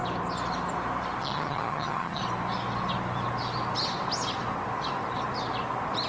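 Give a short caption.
Small birds chirping in quick short calls again and again, over a steady background hiss of outdoor noise.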